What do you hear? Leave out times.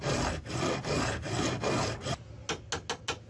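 Bench belt grinder running.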